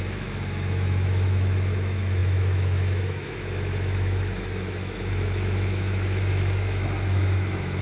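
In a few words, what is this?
diesel engine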